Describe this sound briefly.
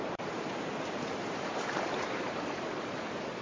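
Shallow surf washing in over flat wet sand at the water's edge.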